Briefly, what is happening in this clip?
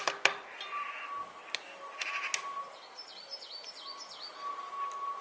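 Small metallic clicks and taps from a clamp and its bolt being fitted to a steel bicycle chainstay.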